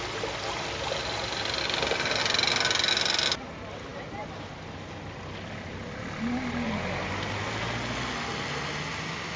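Rainwater pouring through a street storm-drain grate, a rushing that grows louder for a few seconds and then cuts off abruptly. After it comes a quieter wash of shallow water running over a flooded street, with road traffic.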